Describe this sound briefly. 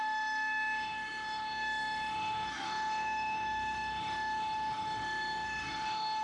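Federal Signal 2001-SRNB electromechanical rotating warning siren sounding a steady, high-pitched alert tone for a tornado warning. The tone holds one pitch throughout and swells and fades in loudness as the horn turns.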